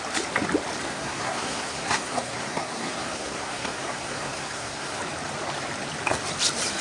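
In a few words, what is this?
water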